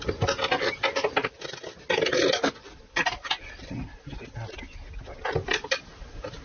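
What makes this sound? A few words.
MIG welder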